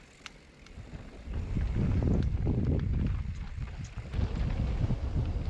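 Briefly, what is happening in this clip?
Wind buffeting a helmet-mounted microphone on a mountain-bike descent, mixed with tyres rolling over dirt and gravel and scattered clicks and rattles from the bike.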